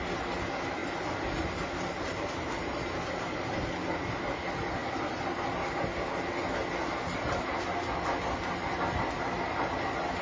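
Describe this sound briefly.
Tinplate toy trains running on metal track: a steady mechanical running noise of motors and wheels, with a fine continuous clicking and rattle.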